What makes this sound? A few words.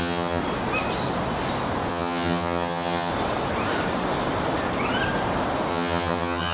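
animal calls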